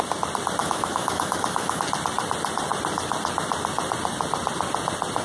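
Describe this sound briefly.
A porcupine gnawing.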